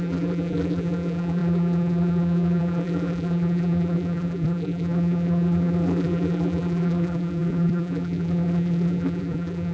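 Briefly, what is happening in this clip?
A side-by-side UTV's engine running under way on a gravel trail, heard from inside the cab.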